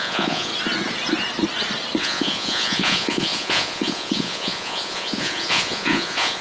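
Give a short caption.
A long-handled spatula stirring and scraping curry in an aluminium pot, with small birds chirping throughout.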